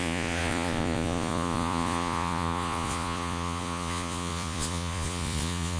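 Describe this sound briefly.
A car drives past on the road.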